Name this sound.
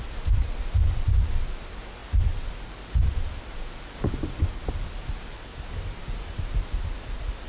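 keyboard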